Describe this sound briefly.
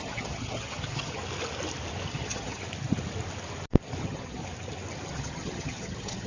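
Shallow seawater streaming and trickling between rocks at low tide, a steady wash with a few faint ticks.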